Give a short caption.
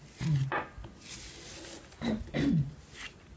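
A deck of tarot cards being handled: a few sharp taps of the deck against the table.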